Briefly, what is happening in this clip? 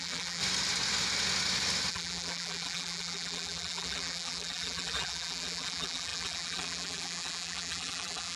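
Combine harvester harvesting paddy, its engine and threshing machinery running in a continuous steady drone with a constant low hum.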